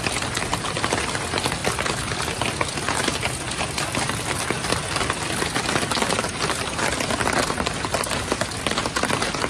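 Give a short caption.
Steady rain falling, with many separate drop hits close by.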